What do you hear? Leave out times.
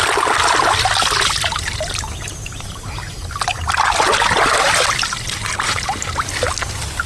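Hands washing a large snake in shallow river water.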